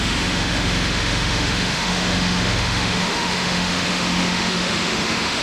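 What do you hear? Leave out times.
Skil jigsaw cutting a curved line through a sheet of OSB, its motor and reciprocating blade running steadily.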